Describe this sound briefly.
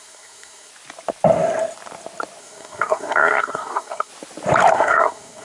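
Intermittent muffled knocks, scrapes and gurgles heard underwater through a camera housing as a spearfisher moves and handles his speargun and a speared fish.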